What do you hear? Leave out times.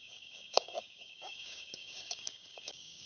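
Insects trilling steadily.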